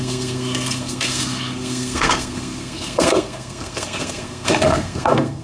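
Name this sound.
motorcycle wheel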